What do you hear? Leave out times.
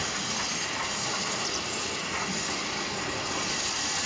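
LMS Fowler 3F 0-6-0T steam tank locomotive running light at low speed, hissing steam. It grows louder as it draws close and passes alongside.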